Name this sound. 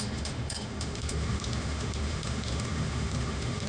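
frying pan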